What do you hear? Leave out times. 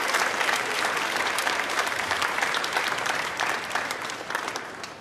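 Audience clapping.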